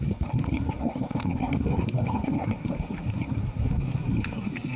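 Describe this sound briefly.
Scuba diver breathing through a regulator underwater: about three breaths, each a long rush of exhaled bubbles with a brief high hiss.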